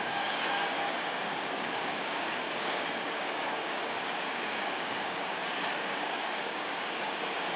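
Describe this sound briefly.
Automatic train-washing machine spraying water and running its rotating brushes along the side of an electric train as it rolls slowly through.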